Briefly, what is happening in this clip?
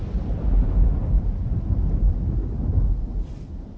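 Thunder rumbling heavily over steady rain.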